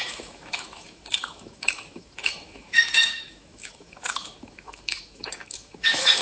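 Close mouth sounds of a person biting into and chewing a piece of pastry: a run of small clicks and crunches, with louder clusters of chewing about two and a half seconds in and again near the end.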